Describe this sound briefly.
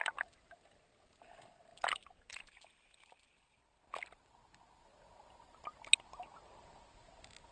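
Muffled water sound picked up by an action camera held underwater: faint sloshing and gurgling, broken by a few sharp knocks.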